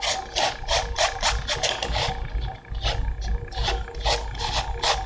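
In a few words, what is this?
foam rubbing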